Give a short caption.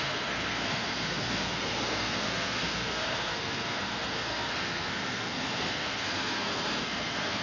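Sheep-shearing handpiece, driven by an overhead shearing motor, running steadily as its cutter slides back and forth over the comb, cutting through a sheep's fleece.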